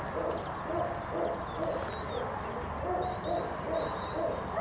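Dogs barking in a steady run of short, muffled barks, two or three a second, with a few faint bird chirps above.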